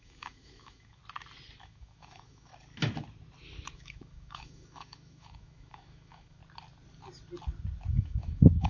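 A wallaby chewing dry noodle pieces: many small, quick crisp crunches. About a second before the end a much louder low rumbling noise sets in.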